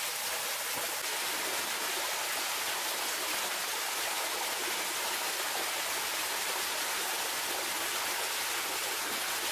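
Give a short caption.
Small waterfall and stream rushing steadily.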